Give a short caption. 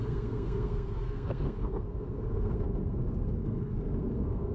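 Wind rushing over the microphone of a camera on a racing bicycle at speed, a steady low rumble of wind and road noise.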